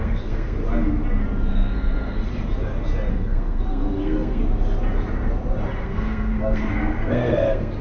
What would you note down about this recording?
Hotel Bar, gambling machine playing The Pink Panther Theme